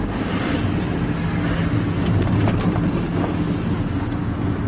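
Steady engine drone and road noise heard from inside a moving vehicle's cab, with an oncoming car passing close by near the start.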